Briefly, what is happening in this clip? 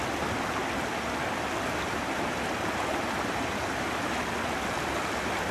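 Steady rush of water, an even hiss with no pitch.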